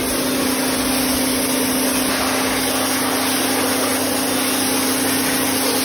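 Kärcher K2 electric pressure washer running steadily: a constant hum from its motor and pump under the hiss of the high-pressure water jet as it strips moss off a stone wall.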